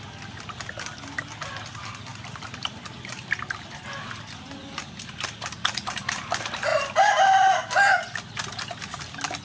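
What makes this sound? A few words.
rooster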